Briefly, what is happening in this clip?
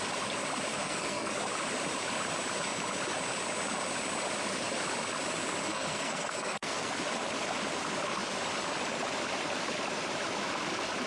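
Mountain river rushing and splashing over stones in a steady, even flow.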